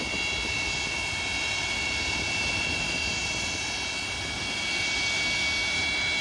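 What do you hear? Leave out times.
Antonov An-225 Mriya's turbofan engines running at taxi power as the aircraft rolls slowly, a steady loud jet whine of several high tones over a low rumble.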